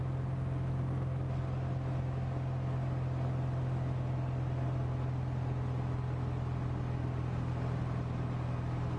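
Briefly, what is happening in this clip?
Cessna 170's six-cylinder engine and propeller droning steadily, heard from inside the cabin in flight.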